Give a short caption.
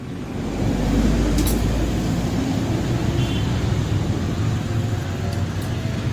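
Highway traffic.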